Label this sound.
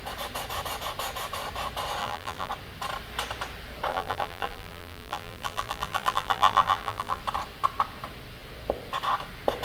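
marker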